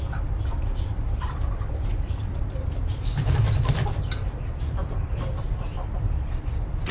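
Chickens in a poultry pen: a burst of wing flapping about three and a half seconds in, with scattered short clucks, over a steady low rumble.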